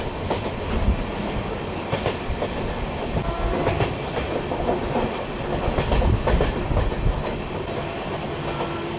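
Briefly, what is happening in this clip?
Passenger express train running at speed, heard from beside its coaches: a steady rumble of wheels on the track with scattered clicks.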